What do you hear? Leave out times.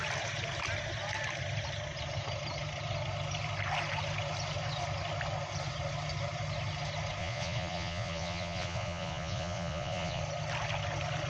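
A steady low engine hum runs throughout. Over it come faint sloshing and a few small splashes from hands groping in shallow, muddy canal water.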